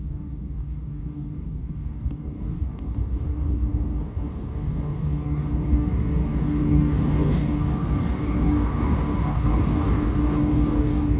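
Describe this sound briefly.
Freight train hauled by two diesel locomotives approaching and passing.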